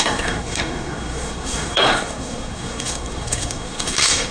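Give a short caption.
Wrench clinking and clicking on metal as the governor mounting bolts are backed out of a Farmall 504 engine, in a string of irregular short knocks and scrapes.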